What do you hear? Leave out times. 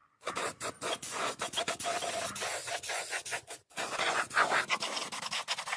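Compressed-air paint spray gun hissing as it sprays silver paint onto a chainsaw's crankcase housing, in a fluttering stream with a few short pauses.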